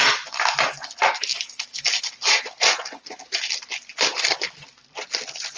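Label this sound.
foil wrapper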